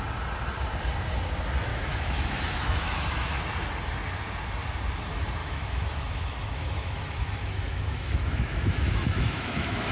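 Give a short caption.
Road traffic.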